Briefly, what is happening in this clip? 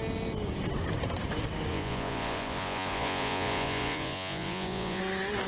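Rotax DD2 kart's 125 cc two-stroke engine at racing speed. The revs climb.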